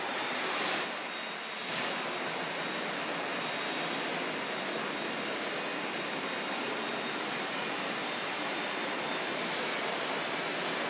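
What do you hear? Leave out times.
Propane heat-shrink gun burning with a steady rushing hiss as its flame shrinks plastic wrapping film.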